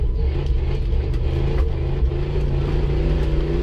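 The 1999 Dodge Durango's engine running at low revs as the truck moves across the arena, heard from inside the cab. The engine note holds steady, with small rises and falls in pitch.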